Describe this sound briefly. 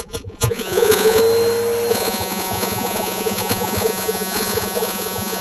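Scattered clicks and crackles.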